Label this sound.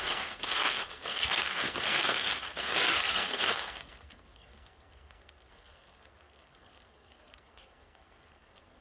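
footsteps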